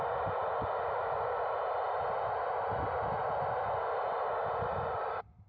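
Loud, steady hiss of receiver noise from a 2m/70cm FM/D-Star mobile radio's speaker while it listens on the satellite's 70 cm downlink. The hiss cuts off abruptly about five seconds in, with a faint low rumble underneath.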